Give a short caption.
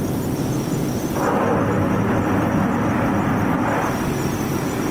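Distant steady rushing hiss of the Starship SN8 prototype venting gas during pressure testing, swelling into louder bursts of hiss a few times.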